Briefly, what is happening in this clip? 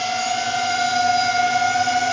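DJI Avata 2 FPV drone hovering.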